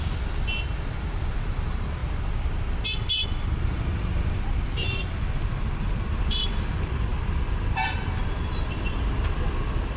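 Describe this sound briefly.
City traffic heard from inside a car waiting at a junction: a steady low engine and road rumble.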